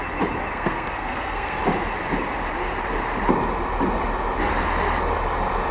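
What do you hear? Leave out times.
Class 166 diesel multiple unit arriving slowly at a station platform.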